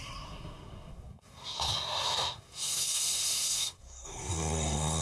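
A person snoring: several rough, buzzing snores with a hissing breath between them.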